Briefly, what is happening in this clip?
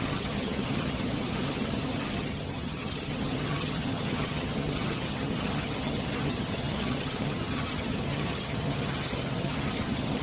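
Full-auto 5-litre tinplate paint can body production line running: a steady, loud machine noise with a low hum.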